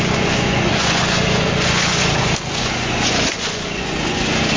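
Footsteps crunching through dry fallen leaves, several separate steps, over the steady low hum of a generator engine running for backup power.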